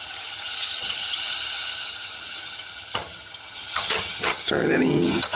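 Water poured into a hot stainless steel saucepan of sautéed saltfish and mushrooms, setting off a sizzle about half a second in, followed by a metal spoon stirring and clinking in the pan. A voice is heard near the end.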